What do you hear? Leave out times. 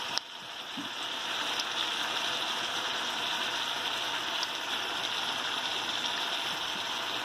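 Vegetables and pork belly frying in a wok: a steady sizzling hiss.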